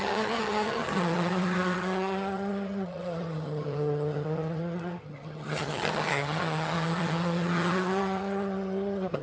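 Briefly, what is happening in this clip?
Rally cars going by one after another on a tarmac stage, their engines revving hard, rising and falling in pitch through gear changes and lifts into corners.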